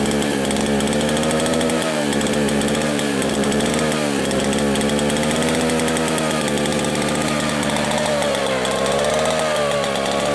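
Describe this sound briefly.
A Mall 8 two-man chainsaw's engine running without cutting.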